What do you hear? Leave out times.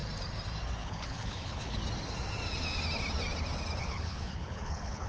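FTX Ravine RC rock crawler's electric drivetrain whining in rising and falling glides as the throttle is worked, over a low steady rumble.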